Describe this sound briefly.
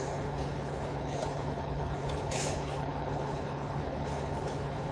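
A steady machine hum in the room, with a faint thin whine above it. A few soft clicks and rustles come from a cardboard takeaway noodle box as its flaps are folded shut.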